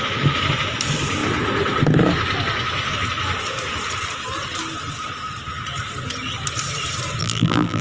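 Mango tree leaves and twigs rustling as unripe mangoes are picked by hand, with a louder rustle about two seconds in and a sharp knock near the end, over a steady faint background hum.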